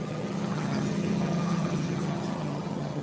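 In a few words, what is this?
engine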